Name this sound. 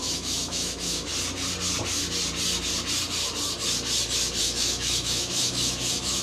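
sanding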